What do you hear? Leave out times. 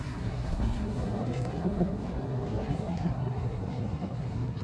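Steady low motor hum, with wind noise on the microphone.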